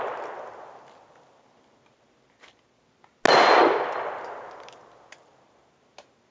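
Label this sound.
revolver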